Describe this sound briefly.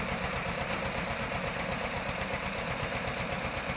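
Diesel engine of a small narrow-gauge field-railway locomotive running with a fast, even beat as it pulls a passenger train, slowly getting quieter as it moves away.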